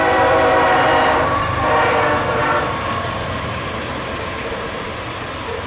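Freight locomotive air horn sounding one long blast that ends about two seconds in. After it, the steady rumble of intermodal well cars carrying containers rolling past the crossing.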